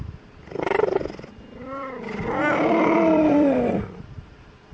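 Cheetah calling up close: a short rough call about a second in, then two meow-like calls that rise and fall in pitch. The second call is long and is the loudest, ending about four seconds in.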